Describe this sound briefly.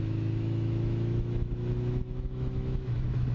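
1982 Suzuki GS1100E's air-cooled four-cylinder engine running.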